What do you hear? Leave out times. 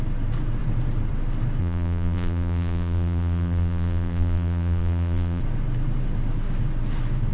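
A car engine idling steadily.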